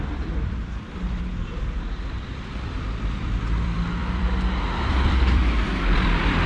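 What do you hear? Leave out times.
Street ambience of light road traffic.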